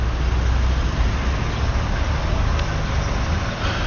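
Street traffic on a city road: a steady low rumble of car and truck engines and road noise.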